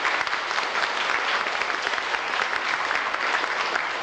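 Audience applauding: steady, sustained clapping from many hands.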